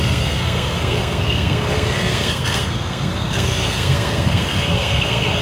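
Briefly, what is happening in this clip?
Bucket truck's engine running steadily with a low rumble.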